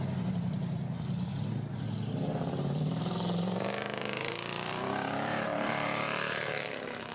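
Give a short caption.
Off-road vehicle engines revving hard while driving through deep mud and water, the pitch rising and falling as the throttle is worked.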